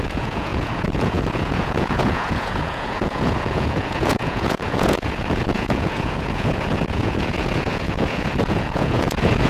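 Heavy, gusty wind noise on the microphone of a motorcycle riding at motorway speed in a strong wind: a steady rush with no clear engine note, broken by a couple of brief clicks about halfway through.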